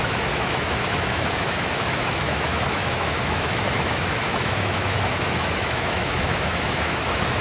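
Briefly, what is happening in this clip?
Fountain water running steadily: a stepped cascade and jets from wall spouts splashing into a shallow pool, an even rushing splash.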